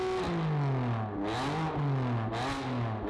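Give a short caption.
A 2020 BMW M4 F83's 3.0-litre twin-turbo inline-six, standing still and heard at its quad exhaust tips.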